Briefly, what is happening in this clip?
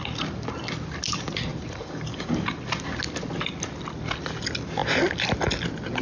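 Close-miked chewing of soft cooked fish: irregular wet mouth clicks and smacks.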